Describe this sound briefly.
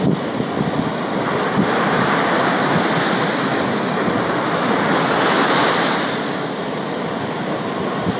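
Surf: waves breaking and washing up a sandy beach.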